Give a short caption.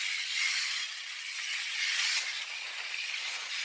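Mountain bike tyres rolling fast over dry, loose dirt and gravel, a steady gritty hiss that swells and fades with the terrain, with a few sharp clicks of stones and bike rattle.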